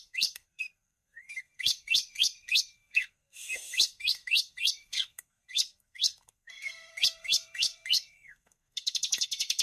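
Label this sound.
prinia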